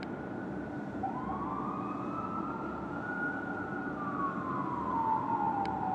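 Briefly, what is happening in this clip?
Fire engine siren in a slow wail.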